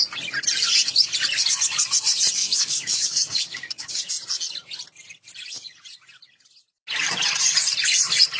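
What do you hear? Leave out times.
A flock of budgerigars chirping and chattering in quick, overlapping, high-pitched notes.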